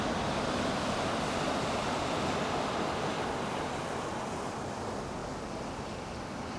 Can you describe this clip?
Soundscapes > Nature
1 min recording of the waves of the pacific ocean.
Ambience, Ambient, Water, Waves